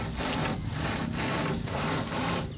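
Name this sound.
rope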